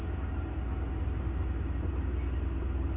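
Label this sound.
train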